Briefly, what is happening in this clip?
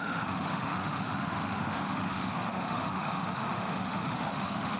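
Steady drone of the diesel engines of heavy hydraulic excavators running on a demolition site.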